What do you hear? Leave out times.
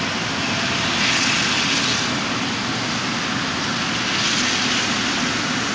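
Claas Jaguar 970 self-propelled forage harvester chopping maize under load, with tractors running alongside.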